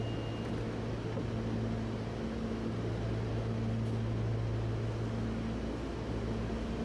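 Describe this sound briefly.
SEPTA Silverliner V electric multiple-unit train standing at the platform, its onboard equipment giving a steady low electric hum over a wash of noise.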